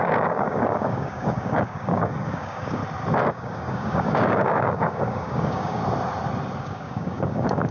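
Body-worn camera microphone picking up irregular knocks and rubbing as the wearer walks, the loudest a little after two and a half and four seconds in, over wind noise on the microphone and a steady background rumble.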